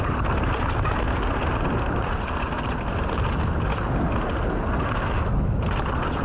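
Heavy wind buffeting on a helmet-mounted camera's microphone as a downhill mountain bike descends a rough trail at speed, with a dense run of small clicks and rattles from the bike over the ground.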